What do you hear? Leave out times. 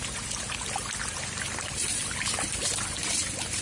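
Water splashing, sloshing and trickling without a break as a tightly packed mass of hybrid magur catfish thrash and jostle at the surface while feeding, with many small irregular splashes.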